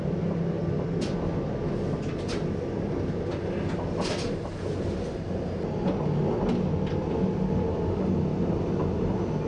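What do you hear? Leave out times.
Electric mountain rack-railway train running, heard from inside the carriage: a steady hum and whine from the motors and gearing, with occasional sharp clicks and knocks from the wheels on the track.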